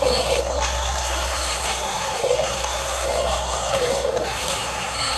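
Huina remote-control excavator working its boom and bucket, its electric motors and gearboxes whirring, with a mid-pitched tone pulsing about once a second over a steady low hum.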